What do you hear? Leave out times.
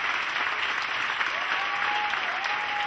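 Sustained applause: many people clapping steadily together in a theatre.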